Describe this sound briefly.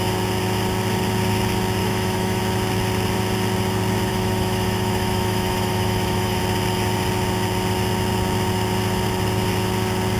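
Ultralight trike's engine and propeller running at a steady cruise setting in flight: one constant drone that does not change in pitch or level.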